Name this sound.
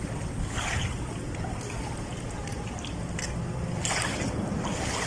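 waves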